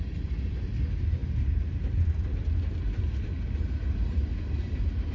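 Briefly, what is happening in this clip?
Freight train's tank cars and covered hoppers rolling past close by: a steady, even rumble of steel wheels on rail.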